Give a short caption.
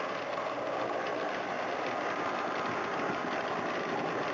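S gauge model train running on the layout: a steady rolling clatter of the American Flyer gondola cars' wheels on the three-rail track, with the whir of the S Helper diesel switchers' motors.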